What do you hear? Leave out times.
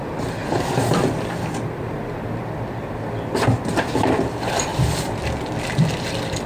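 Plastic sheeting and cardboard packing being handled and rustled, with scattered sharp knocks.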